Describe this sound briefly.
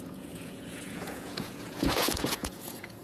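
Close-up eating: four loud crunchy bites and chewing of the last of the food, with quiet pauses between them.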